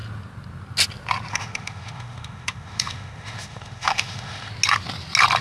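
Metal spoon clinking and scraping against a glass mug as it is worked into cut red dragon fruit. It makes scattered sharp clicks that come more often and louder in the second half.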